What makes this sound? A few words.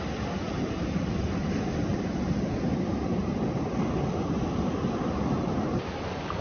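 rushing noise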